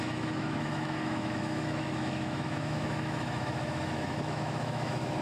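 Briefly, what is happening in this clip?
A pair of diesel helper locomotives passing, their engines running with a steady heavy drone as they shove at the rear of a heavy coal train.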